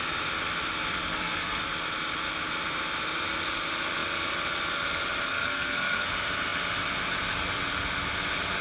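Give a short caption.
Fresh Breeze XCitor paramotor trike's engine and propeller running steadily in cruising flight, heard from on board.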